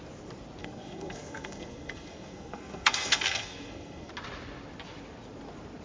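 Wooden carrom pieces clacking: a short flurry of sharp clicks about three seconds in, with a few faint taps before and after.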